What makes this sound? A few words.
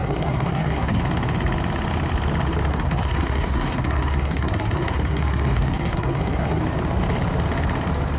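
engine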